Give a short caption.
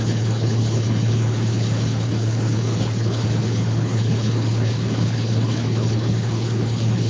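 Light propeller aircraft's engine and propeller running steadily in flight, heard from inside the cabin as an even drone with a constant low hum.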